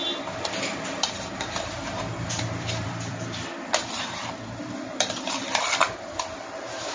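Steel spoon stirring and turning fish pieces in a plate, clinking and scraping against the plate in irregular strokes.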